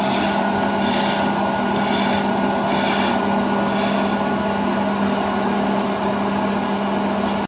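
A steady low hum from a small motor or appliance running, with a faint hiss that swells softly about once a second; the sound cuts out completely for a moment near the end.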